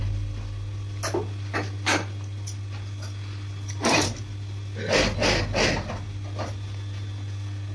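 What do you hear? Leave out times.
White fabric work gloves being rubbed, pulled and turned by hand over a metal rod: irregular bursts of cloth rubbing and swishing.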